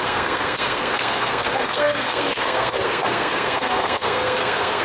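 Steady rain falling during a thunderstorm: a soft even hiss dotted with many small sharp drip ticks from drops hitting nearby surfaces.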